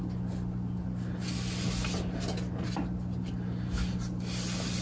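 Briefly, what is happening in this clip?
Steel edge of a wood-turning tool drawn by hand over fine wet/dry sandpaper (2500 grit) on glass.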